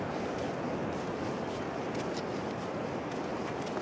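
Steady wind rushing across the microphone, an even noise with no rise or fall.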